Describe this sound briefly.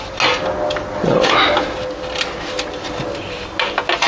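Screwdriver prying and scraping at the sheet-metal oil baffle inside a Jeep 4.0 valve cover: irregular metallic clicks, scrapes and clinks as the baffle is worked loose.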